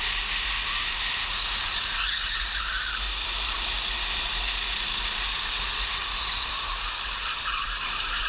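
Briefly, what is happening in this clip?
Racing go-kart engines running hard, heard from an onboard camera on the kart in a pack of other karts, over a steady deep rumble.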